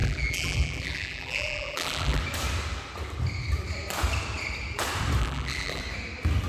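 Badminton doubles rally: several sharp racket-on-shuttlecock hits a second or two apart, with feet thudding and shoes squeaking on the court floor.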